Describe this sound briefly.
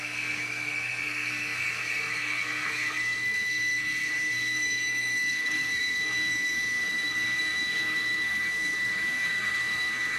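Flow bench running, drawing air through a Harley-Davidson M8 cylinder head under test.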